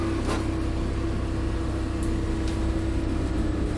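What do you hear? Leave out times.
Shuttle bus engine running and road noise heard from inside the bus cabin as it drives, with a few sharp clicks and rattles.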